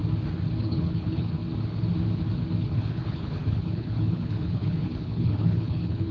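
Steady low mechanical hum, even throughout with no sudden sounds.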